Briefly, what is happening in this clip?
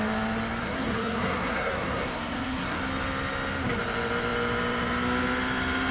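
Open-cockpit sports racing car's engine heard from the cockpit under hard acceleration, its pitch climbing through the revs and stepping at each upshift.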